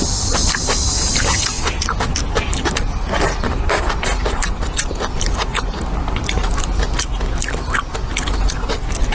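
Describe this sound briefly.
Close-miked crunching and chewing of raw green vegetables, with many crisp crunches in quick succession.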